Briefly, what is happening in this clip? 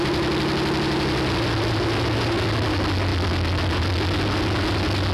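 Porsche 4.0-litre big-bore air-cooled flat-six with individual throttle bodies, running loud and steady on an engine stand during fuel and ignition tuning.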